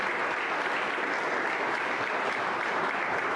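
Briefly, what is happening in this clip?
Audience applauding: dense, steady clapping that breaks out all at once and holds at one loud level.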